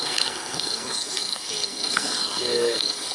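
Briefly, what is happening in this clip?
Insects trilling.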